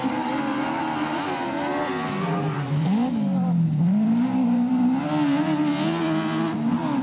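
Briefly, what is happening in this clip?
Autocross racing buggy engine at full race pace on a dirt track, its revs climbing and dropping back again and again as it drives through corners.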